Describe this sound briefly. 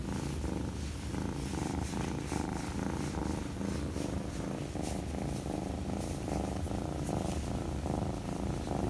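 Tabby kitten purring softly and steadily while its chin and cheek are rubbed.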